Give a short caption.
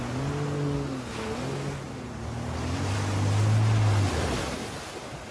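Surf washing in and wind buffeting the microphone.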